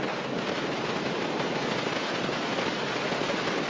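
Steady rushing noise of Niagara's American Falls, falling water and spray heard from the river below.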